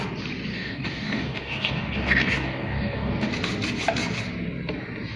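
A stiff plastic brush wet with solvent scrubbing over the MOSFETs and chips of a Gigabyte desktop motherboard. It makes a continuous rasping rub with many small clicks as the bristles and handle catch on the components. The scrubbing is cleaning off carbon while a no-power fault is being chased.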